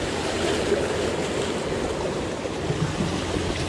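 Steady rushing of surf breaking on a rocky shore.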